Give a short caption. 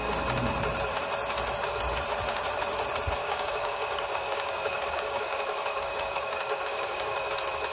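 Universal electric motor running steadily at speed, belt-driving a railway tachogenerator, with a steady whine and a fast mechanical rattle.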